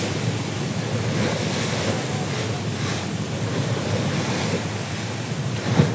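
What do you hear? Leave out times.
Bow wave of a Thames sailing barge under sail in a force 5 wind.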